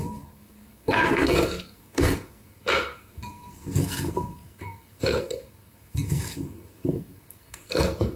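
Cut vegetable pieces (broccoli florets, carrot chunks) being picked by hand from a glass bowl and dropped into the food processor's steaming container: about ten short, light knocks and rustles, roughly one a second.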